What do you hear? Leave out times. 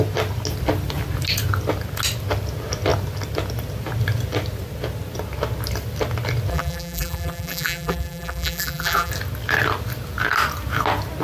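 Chewing and crunching a Bablu-brand slate pencil in the mouth.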